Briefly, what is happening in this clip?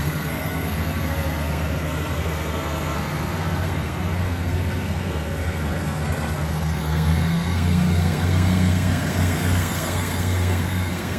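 Underfloor diesel engines of a Taiwan Railway DR3100 diesel multiple unit running as the train moves out.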